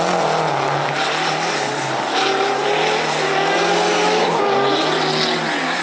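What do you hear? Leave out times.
Renault 5 rally hatchback's engine revving up and falling back over and over as it is driven flat out between slalom cones.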